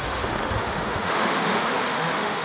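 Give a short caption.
Steady rushing noise of wind and sea water.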